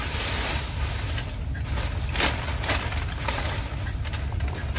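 Dry grass and weed stalks rustling and crackling as they are grabbed and pulled up by hand, with a few sharp snaps of breaking stalks, the loudest near the end.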